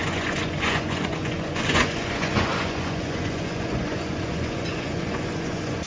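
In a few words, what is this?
frying sausages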